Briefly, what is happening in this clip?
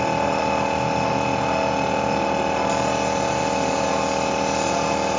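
Compressed-air paint spray gun spraying, a steady hum with a hiss whose sharp top end comes and goes for stretches as the trigger is worked.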